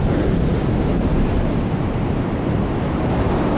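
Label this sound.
ocean waves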